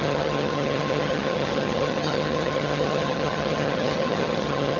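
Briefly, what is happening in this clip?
Steady background din of a busy exhibition hall, with a steady hum running through it and a few faint, brief high clicks.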